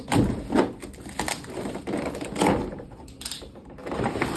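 Box being opened and packaging handled: a series of separate knocks and clicks with rustling in between, busier near the end.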